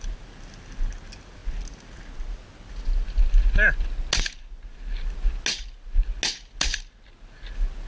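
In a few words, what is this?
shotgun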